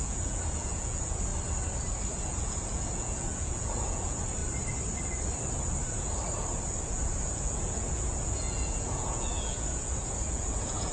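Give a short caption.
Steady high-pitched insect drone.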